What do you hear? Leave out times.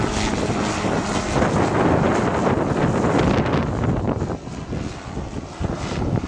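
Tour helicopter flying past overhead.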